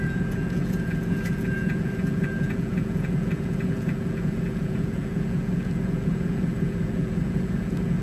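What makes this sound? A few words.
freight train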